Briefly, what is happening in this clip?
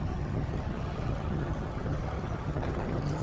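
Wind buffeting the microphone over road and engine noise while riding pillion on a moving motorcycle.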